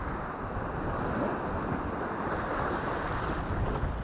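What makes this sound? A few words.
ocean waves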